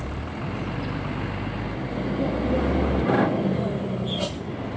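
Hino 500 dump truck's diesel engine running low and steady as the loaded truck creeps along at crawling speed, with a couple of brief noises in the second half.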